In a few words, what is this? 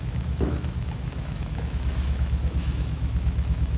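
background noise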